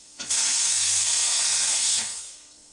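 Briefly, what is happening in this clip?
Hand-held power tool cutting through metal with a loud, steady hiss: three cuts.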